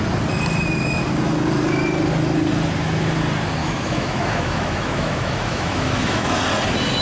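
Low, steady engine rumble, with a few faint short high tones over it and a brief hiss near the end.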